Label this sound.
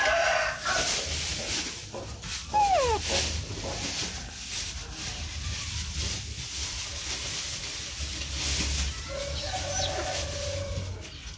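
chicken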